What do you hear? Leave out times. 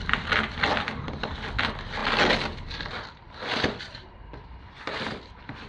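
Old, perished insulation wrapping being torn and stripped off a heating pipe: a run of irregular crackling, crumpling rips of brittle sheeting.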